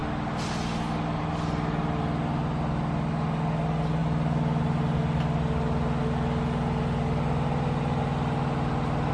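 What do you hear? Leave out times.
A truck engine idling steadily with an even, low hum.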